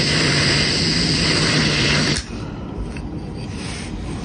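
Small handheld butane torch flame hissing steadily, then shut off about halfway through with a single sharp click. Afterwards only faint handling clicks.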